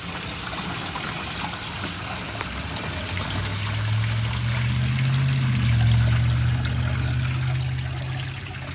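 A full kitchen sink draining through a newly installed InSinkErator garbage disposal and its plastic drain pipes and P-trap, heard from under the sink as rushing water with a low rumble that swells midway and fades near the end. This is the drain test for leaks at the new connections.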